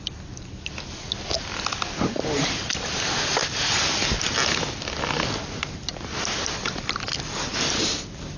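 Handling noise as a caught crucian carp is held and turned in wet hands: rustling and crackling with scattered sharp clicks.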